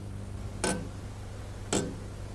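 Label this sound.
tower clock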